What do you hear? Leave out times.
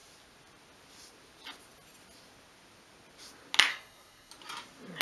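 A few small clicks and taps from close hand work with tiny metal drawer pulls and small tools on a cutting mat.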